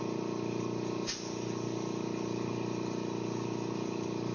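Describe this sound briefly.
Spin coater running steadily, a mechanical hum with hiss while it spins a substrate coated with lead iodide solution.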